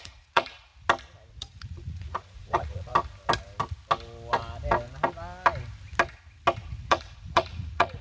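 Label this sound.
wood striking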